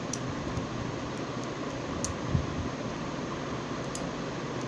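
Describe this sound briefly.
Four-channel relay module clicking as its relays are switched on and off by remote: about a dozen short, sharp clicks at irregular intervals over a steady hiss.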